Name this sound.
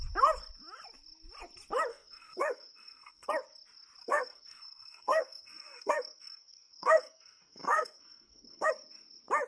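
dog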